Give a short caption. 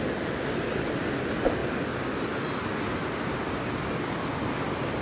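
Rough surf breaking and washing up a muddy beach: a steady rushing of waves.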